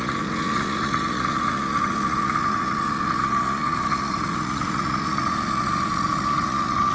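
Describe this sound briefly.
Small engine of a mini pocket-quad ATV idling steadily, with a constant high tone riding over the low engine note.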